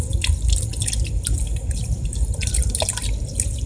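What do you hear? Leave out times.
A solar-powered fountain's jet of water falls and splashes into a small pond, with many quick irregular drips and patters over a steady low rumble.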